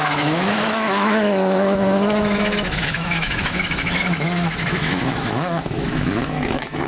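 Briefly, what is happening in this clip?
Rally car engines revving hard on gravel stages, one car after another, the engine pitch repeatedly climbing and dropping with gear changes and lifts. Loose gravel and tyre noise lie under the engines.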